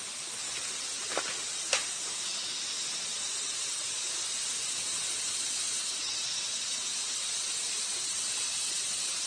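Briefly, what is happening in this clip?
A steady, high-pitched insect drone from the forest, swelling slightly and easing off again.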